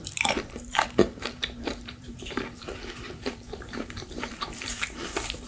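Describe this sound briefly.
Pizza being bitten and chewed close to the microphone, with the crust crunching in many short crackly bites.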